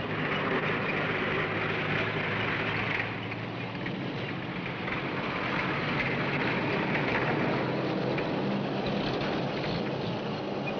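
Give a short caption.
Military vehicle engines droning steadily, the pitch shifting a few times.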